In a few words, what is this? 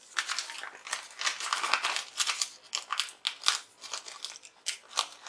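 handling noise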